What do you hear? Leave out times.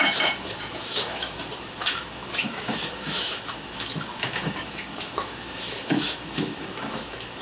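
Chopsticks clicking and scraping against a glass plate as noodles are picked up. The clicks are light and scattered.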